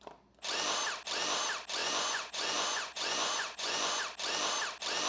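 Cordless impact driver spinning and hammering on the cylinder head bolts of a 5.3 LS V8, breaking them loose. It starts about half a second in and runs in a steady string of pulses, roughly two a second.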